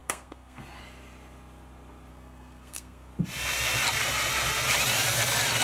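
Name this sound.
power tools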